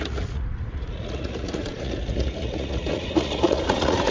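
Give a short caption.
HB Toys ZP1003/ZP1004 RC crawler truck driving off-road: its electric drive running and its plastic body rattling as it bounces, with wind buffeting the microphone.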